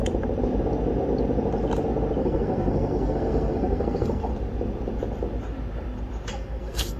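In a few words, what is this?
aquarium pump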